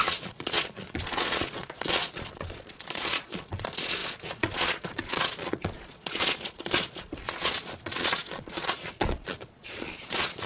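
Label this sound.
slime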